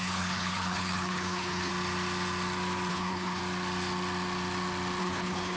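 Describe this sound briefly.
1953 Detroit Diesel two-stroke engine running steadily at constant speed, driving a 1940s Corley circular sawmill through its belt and pulley, the saw turning over without cutting.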